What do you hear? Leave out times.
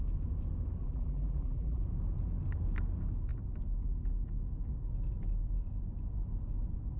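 A car driving along a road: a steady low rumble of engine and tyre noise.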